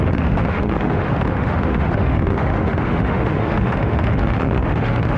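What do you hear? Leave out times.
Wind rushing over the microphone at road speed, with the steady drone of the Triumph Bonneville's parallel-twin engine underneath. It is loud and even throughout, with no change in pitch.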